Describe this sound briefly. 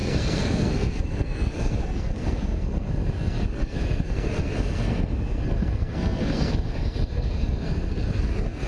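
BNSF double-stack intermodal freight train's well cars rolling past: a steady low rumble of wheels on rail.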